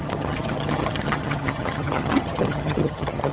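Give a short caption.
Golf cart driving along a dirt path: tyres crunching and rattling over the ground, with scattered small knocks and a faint steady hum underneath.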